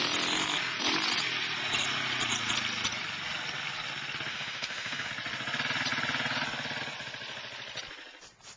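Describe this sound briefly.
Dirt bike engine revving up and down as the bike is ridden.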